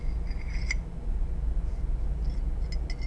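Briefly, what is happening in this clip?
Gift packaging being handled and shifted by hand.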